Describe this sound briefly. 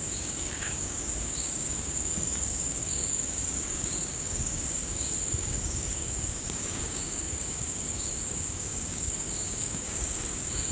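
Steady high-pitched insect drone from the surrounding vegetation.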